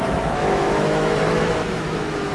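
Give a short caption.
Porsche 911 Carrera 4S flat-six engine heard from inside the cabin, with steady road noise underneath.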